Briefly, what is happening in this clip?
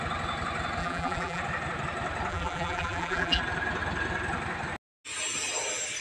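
Diesel engine of an Escorts Hydra 15 pick-and-carry crane running steadily with a fast low throb.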